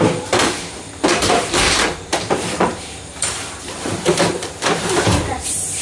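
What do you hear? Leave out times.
White plastic embroidery unit being slid across a wooden bench and fitted onto an embroidery machine: a run of plastic clunks and knocks with scraping between them.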